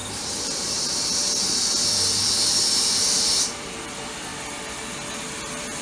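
Ultrasonic cleaning tank running, its water agitated: a steady noisy hiss with an on-and-off low hum. A bright high hiss cuts off suddenly about three and a half seconds in, leaving a duller noise with faint clicks.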